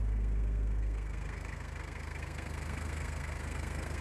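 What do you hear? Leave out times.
A pickup truck's engine idling.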